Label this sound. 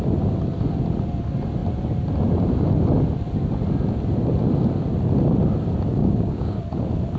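wind noise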